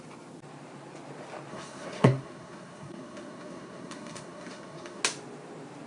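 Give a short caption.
Plastic toy packaging and parts being handled and set down on a wooden tabletop.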